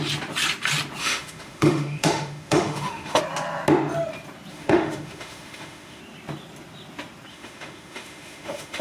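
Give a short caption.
Large knife chopping through a slab of skin-on wild boar pork into a wooden chopping board.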